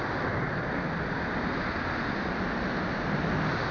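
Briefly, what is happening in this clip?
Steady rush of wind over the onboard camera's microphone on an RC DG-1000 sailplane in flight, a dense, even noise that swells and eases slightly with the airflow.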